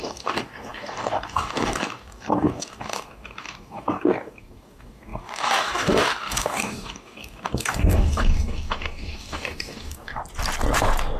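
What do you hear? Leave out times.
Close-up chewing and crunching of a mouthful of McDonald's french fries: many short, crisp clicks coming in bursts.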